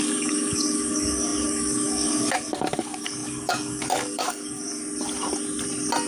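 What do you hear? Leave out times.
Pieces of rohu fish being washed by hand in a steel bowl of water: irregular splashing and sloshing, with sharp knocks of fish and hands against the bowl.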